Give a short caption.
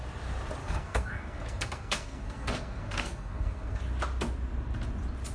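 A cloth wiped by hand in quick strokes over a car's body panels, making a run of short, irregular swishes and rubs. A steady low rumble runs underneath.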